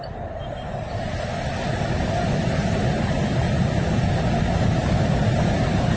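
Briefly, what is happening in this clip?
Flash flood of muddy water surging over the rocks of a dry wadi bed.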